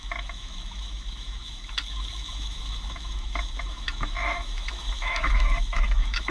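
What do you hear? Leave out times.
Water rushing and splashing along a Hobie 16 catamaran's hulls as it sails, with a steady low rumble of wind on the microphone.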